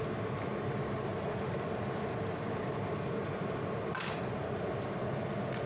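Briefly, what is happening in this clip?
Chicken breasts simmering in their juices in a frying pan, a steady bubbling sizzle.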